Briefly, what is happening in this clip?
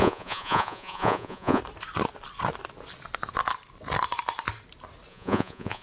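Hard clear ice being bitten and chewed.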